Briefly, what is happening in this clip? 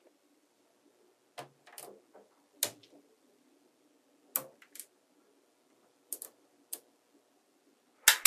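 Small magnetic balls snapping together in sharp, irregular clicks as they are placed. There are several stretches of dense rattling as a cluster of balls is rolled and shaped between the fingers.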